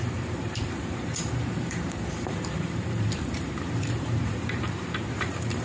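Small, irregular crackles and clicks of a crisp, flaky fried kachori crust being handled and broken open by hand, over a faint steady low hum.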